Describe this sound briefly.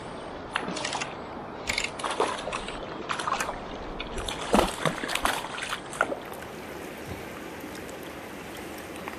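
River water running and gurgling over stones in a shallow stretch of river.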